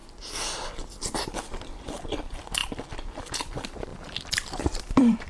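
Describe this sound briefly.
Close-up eating sounds: chewing and biting into large pan-fried buns, a steady run of small irregular clicks and crackles.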